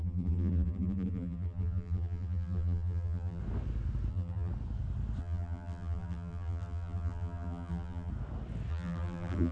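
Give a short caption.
ATV engine running under load, revving in repeated surges where the pitch climbs and falls, with clattering and scraping from the machine as it is worked.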